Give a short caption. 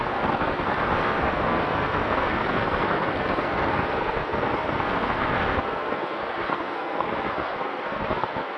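Wind rushing and buffeting over the onboard camera's microphone on a Volantex Ranger 1600 RC plane in flight, with a faint steady tone from its electric motor and propeller underneath.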